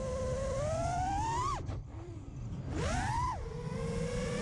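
FPV freestyle quadcopter's brushless motors whining as heard from its onboard camera. The pitch climbs with each throttle punch and drops sharply when the throttle is cut, about two seconds in and again about three and a half seconds in, then climbs again near the end. A low rumble of wind on the camera's microphone runs underneath.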